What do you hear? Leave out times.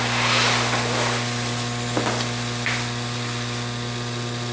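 Steady electrical mains hum.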